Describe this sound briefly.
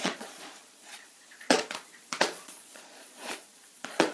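A doll walked by hand across a wooden floor: light taps of its feet on the boards amid handling rustles.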